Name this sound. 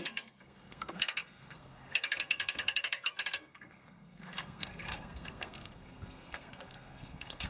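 ratchet strap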